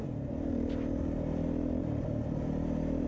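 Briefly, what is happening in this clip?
Beta 390 RR-S single-cylinder four-stroke dual-sport motorcycle engine running under way, its pitch rising and falling again and again as the throttle opens and closes.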